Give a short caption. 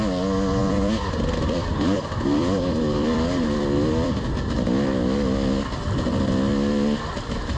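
Dirt bike engine under hard riding, its pitch climbing and falling again and again with throttle and gear changes.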